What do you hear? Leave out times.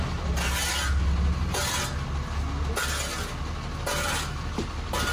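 A large truck's engine idling steadily with a low rumble, under repeated short scrapes and clatters of a shovel and brooms working over concrete pavement.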